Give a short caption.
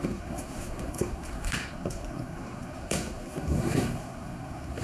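Handling noises of a taped cardboard parcel being opened with scissors: scattered sharp clicks and short rustling scrapes.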